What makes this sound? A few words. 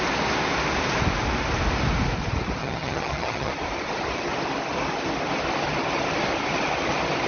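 rain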